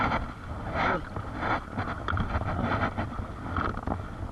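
Kayak paddle strokes: the blade dipping and splashing into the water about once a second, with a single sharp click about two seconds in.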